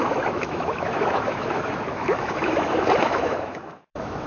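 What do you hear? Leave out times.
An undersized walleye let go into shallow river water.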